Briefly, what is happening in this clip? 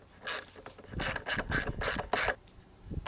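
Small socket ratchet clicking in short runs of quick pawl clicks as it snugs down the Torx screws holding a tail lamp assembly in place.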